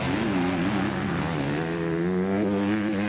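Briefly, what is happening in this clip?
Several MX2-class motocross bikes racing, their engines revving up and down and overlapping one another.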